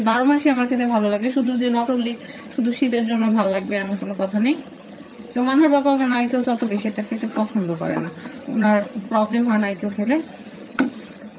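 A wooden spatula stirring and scraping grated coconut in a nonstick frying pan, under a woman talking for most of the time.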